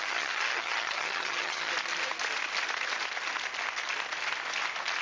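Studio audience applauding: a dense, steady clatter of many hands clapping, with a few voices mixed in.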